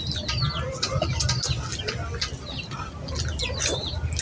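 Small birds chirping, many short high chirps that slide downward in pitch, repeated throughout, with scattered soft clicks and smacks of people eating with their hands.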